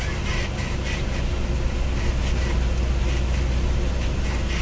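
Road noise inside a moving pickup: a steady low rumble of engine and tyres, with a few faint knocks near the start.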